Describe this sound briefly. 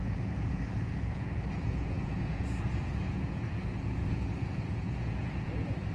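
Steady low background rumble of distant traffic.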